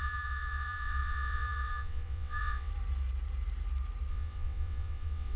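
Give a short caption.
Clayton CB40 battery electric locomotive on the move, with a heavy low rumble of running noise and wind buffeting on its side-mounted microphone.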